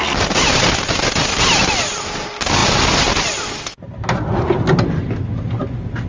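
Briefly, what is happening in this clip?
Hand-sanding a steel knife blade.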